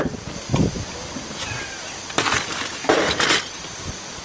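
Sharp knocks and clinks of gear being handled in an aluminium fishing boat: one right at the start, another about two and a half seconds in, and a quick clatter just after three seconds.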